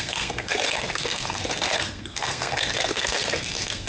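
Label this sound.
plastic wrapper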